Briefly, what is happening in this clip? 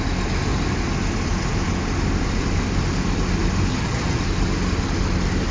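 Diesel engine of a crawler piling rig running steadily at idle.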